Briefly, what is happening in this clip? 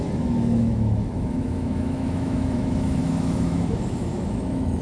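Transjakarta city bus engine running, heard from inside the bus.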